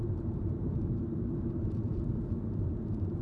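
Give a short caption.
Car heard from inside the cabin.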